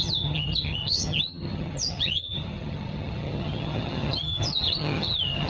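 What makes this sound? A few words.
songbird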